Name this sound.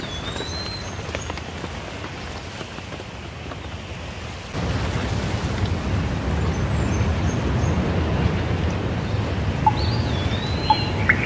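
rain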